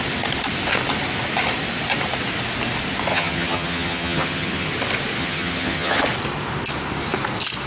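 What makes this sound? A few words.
insects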